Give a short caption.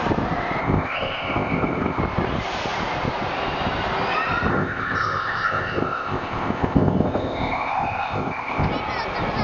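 Loud, steady din of an indoor amusement centre: ride and arcade machine noise.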